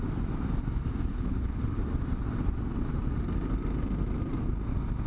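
Kawasaki KLR 650's single-cylinder engine running steadily as the bike cruises through an underpass, with wind rushing over the microphone.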